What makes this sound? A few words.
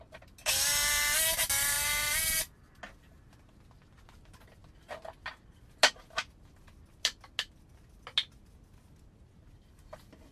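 drill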